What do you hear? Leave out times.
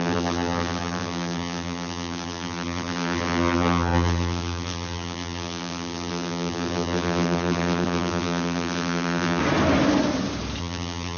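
Heavy rain falling steadily.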